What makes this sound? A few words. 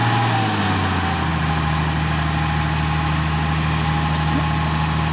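car engine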